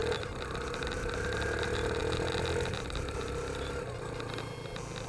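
Motorcycle engine running under way, heard through a camera mounted on the bike. The engine note rises a little and grows louder towards the middle, then eases off.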